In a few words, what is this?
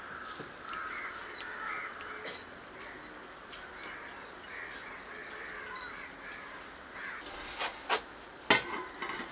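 cricket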